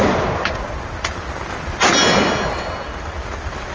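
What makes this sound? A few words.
pistol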